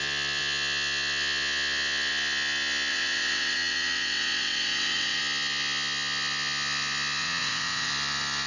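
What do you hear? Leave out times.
Tormach CNC mill cutting aluminium plate with a 3/4-inch Shearhog cutter on an adaptive toolpath at 4,000 RPM: a loud, steady machining hum of many tones over a high hiss.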